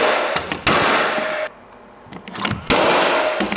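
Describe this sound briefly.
Paslode 16-gauge angled finish nailer firing nails into door trim.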